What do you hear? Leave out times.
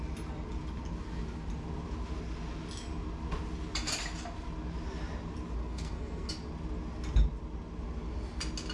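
Tongue-and-groove pliers clicking and scraping on a shower valve's metal stem and cartridge, in scattered sharp clicks, over a steady low hum.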